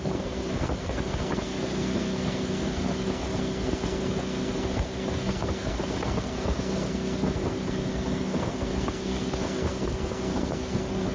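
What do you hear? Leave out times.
Tow boat's engine running at a steady pitch while pulling a barefoot water skier, over the rush of spray and wind on the microphone.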